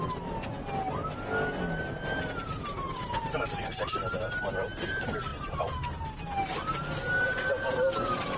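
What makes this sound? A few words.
police siren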